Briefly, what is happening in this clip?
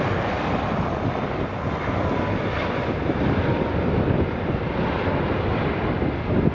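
Airbus A320 jet engines during a landing.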